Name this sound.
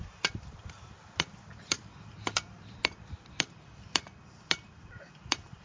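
knocking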